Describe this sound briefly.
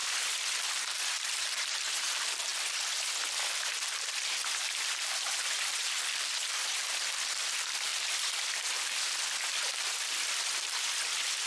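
Steady, dense crackling like fine rain, from a mass of maggots wriggling and feeding in bran inside a plastic bag.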